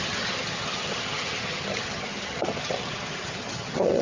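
Steady rain falling, heard as an even hiss, with one short click about two and a half seconds in.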